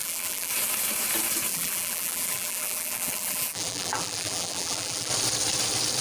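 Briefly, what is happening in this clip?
Pork steak and garlic sizzling in butter in a frying pan.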